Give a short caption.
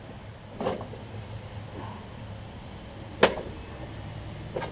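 Four short, sharp knocks from hands working on the underside of a push mower tipped on its side.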